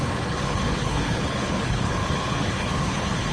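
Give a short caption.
Rubber extrusion and vulcanization line running: a steady mechanical hum and rumble with a faint steady whine.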